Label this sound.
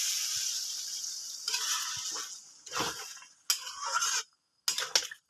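sizzling pan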